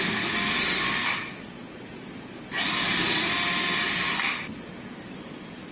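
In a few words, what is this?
cordless drill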